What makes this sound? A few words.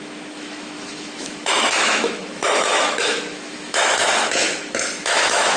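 mallet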